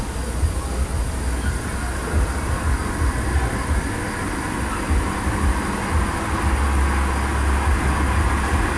Za tremi ribniki, Maribor, Slovenia - corners for one minute
one minute for this corner: Za tremi ribniki 11
25 August 2012, 20:56